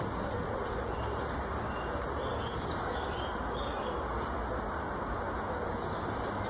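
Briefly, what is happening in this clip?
Steady low rumble of distant road traffic.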